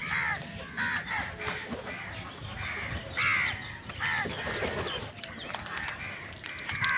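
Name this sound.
crow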